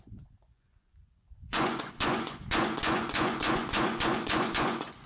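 Glock 20 pistol firing 10mm Auto rounds: about ten loud shots in quick succession, roughly three a second, starting after a short pause.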